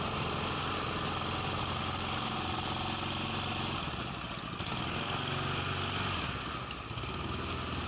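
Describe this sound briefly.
Small gas engines of Mokai jet-drive kayaks running, with the engine note rising and falling as the throttle is opened and eased.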